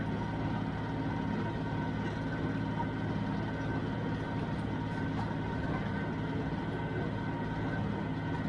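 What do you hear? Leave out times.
A John Deere 5055D diesel tractor runs steadily, driving a John Deere 348 square baler. Its engine note is mixed with a steady high whine from the machinery, and a few sharp knocks stand out.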